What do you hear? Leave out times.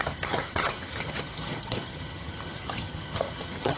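A deck of tarot cards shuffled by hand: an irregular run of soft clicks and flicks as the cards slide and strike one another, with cards drawn and laid on the table.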